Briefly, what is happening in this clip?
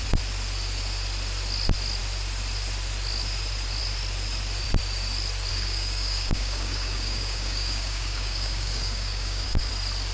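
Night insects chirping in a steady, pulsing high-pitched trill, over a low steady hum.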